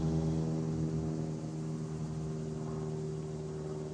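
A steady engine-like drone at a constant pitch, easing off slightly near the end.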